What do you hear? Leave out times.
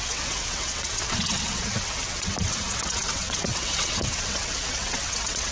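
Rain falling on forest foliage: a steady hiss with many scattered sharp drips.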